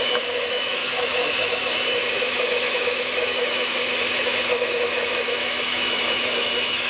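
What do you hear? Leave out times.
Countertop blender motor running at a steady speed with a constant whine, blending cilantro leaves and stems with water and oil into a paste.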